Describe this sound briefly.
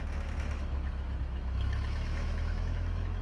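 1958 Ferguson FE35 tractor engine starting.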